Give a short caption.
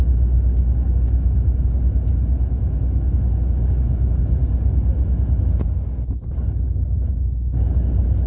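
Cabin noise inside a coach on the road: a steady low engine and tyre rumble.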